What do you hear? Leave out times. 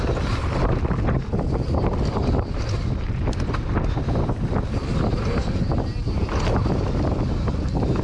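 Heavy wind noise on the camera microphone of a downhill mountain bike at speed on a dirt trail, with frequent short clattering knocks from the bike rattling over roots and rocks.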